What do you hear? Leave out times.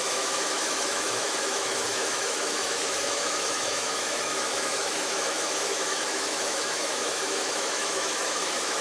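Drybar Buttercup hair dryer running steadily with an even rushing whir.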